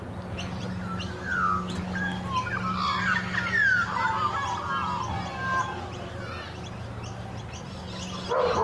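Suburban outdoor ambience of birds calling, with a run of warbling, gliding calls in the middle and a louder call near the end, over a steady low hum.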